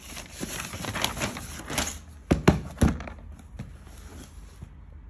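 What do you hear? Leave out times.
Thin plastic carrier bag rustling and crinkling as a cardboard box is pulled out of it.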